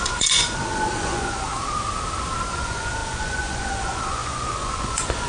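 A sharp metallic knock about half a second in, with a few lighter clicks, as a wrench breaks loose the lathe's tool post and the compound rest is swung round. Behind it, a faint high tone that slowly rises and falls, in two strands that cross.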